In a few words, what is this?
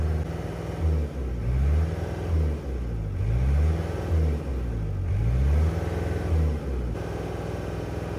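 skid steer engine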